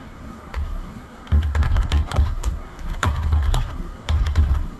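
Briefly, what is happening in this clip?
Typing on a computer keyboard in irregular bursts with short pauses. The keystrokes click and carry dull low thuds, over a faint steady hum.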